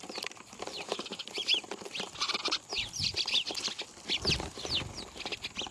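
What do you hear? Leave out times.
A flock of small birds at a feeding spot, chirping in short calls one after another, with wing flaps among them.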